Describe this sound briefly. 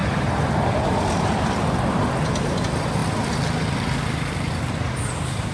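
Roadside traffic of small motorbikes and motorbike-drawn tuk-tuks running and passing, a steady mix of engine and road noise.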